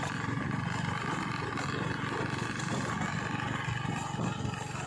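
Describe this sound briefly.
Steady low rumble of wind buffeting the microphone on a moving vehicle.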